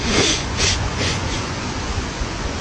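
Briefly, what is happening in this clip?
Steady rain falling on a clear plastic umbrella held just overhead: an even hiss.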